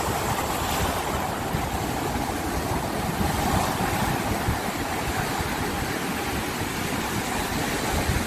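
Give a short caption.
Ocean surf breaking and washing up the shore in a steady rush, with wind rumbling on the microphone.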